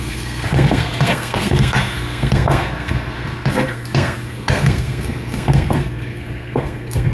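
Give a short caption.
Shrimp frying in butter and garlic in a wok, sizzling, while a wooden spatula stirs them, scraping and knocking against the wok.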